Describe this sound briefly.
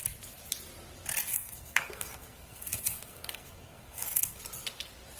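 Pocket knife blade shaving slivers off a block of Eastern white pine: short, crisp slicing cuts in irregular runs of a few strokes, with pauses between runs.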